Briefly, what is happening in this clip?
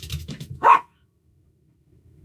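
Small dogs, a Maltese mother and her Morkie puppies, barking and yipping at play.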